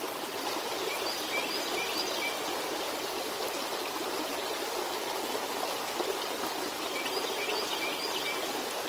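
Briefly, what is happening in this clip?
A shallow rocky creek trickling steadily over stones, an even watery rush.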